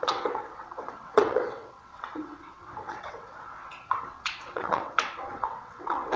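A bare hand stirring milky white liquid in a plastic bucket: irregular wet slaps and splashes as the liquid sloshes, the loudest about a second in and several more in the second half. This is the hand-mixing of the liquid base for acrylic screeding putty.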